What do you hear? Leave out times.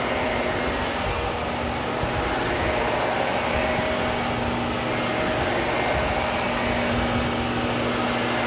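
Hart Pro bagless upright vacuum running on carpet: a steady motor and airflow noise with a low hum.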